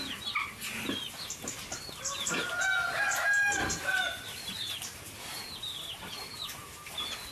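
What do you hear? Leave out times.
Chickens clucking and calling, with many short falling peeps and a few longer calls, over scattered sharp knocks.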